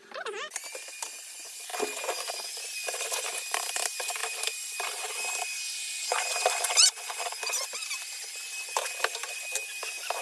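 Cordless stick vacuum running, starting about a second in, with a steady high-pitched whine over a hiss, and frequent clicks and knocks as it picks up debris and bumps along the floor.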